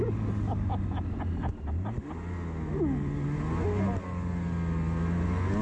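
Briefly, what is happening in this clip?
Snowmobile engine running under throttle as the sled pulls through deep powder.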